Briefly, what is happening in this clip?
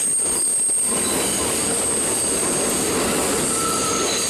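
A New York City subway train runs along an elevated steel structure overhead: the cars rumble steadily and the wheels give off a continuous high-pitched squeal.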